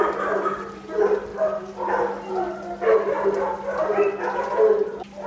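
Dogs growling and yapping in short, irregular bursts as they scuffle: a pit bull against a German shepherd and another pit bull. A faint steady hum lies underneath.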